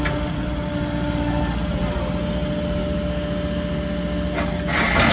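An engine running steadily, a low hum with a constant drone, with a brief burst of harsher noise near the end.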